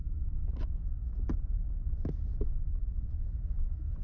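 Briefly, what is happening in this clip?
Steady low rumble of a truck driving slowly over a dirt yard, heard from inside the cab.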